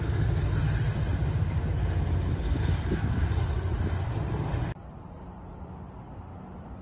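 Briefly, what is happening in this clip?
Tri-Rail diesel locomotive 811 pulling away under power, its low engine drone slowly fading as the train recedes.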